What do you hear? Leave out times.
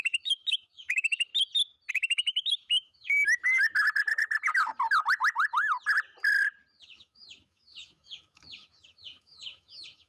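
Bornean white-rumped shama singing loudly.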